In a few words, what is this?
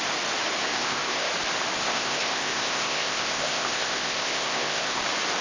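rain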